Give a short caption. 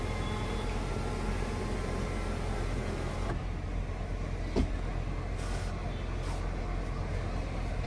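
Toyota Innova HyCross power sunroof motor running steadily as the roof closes.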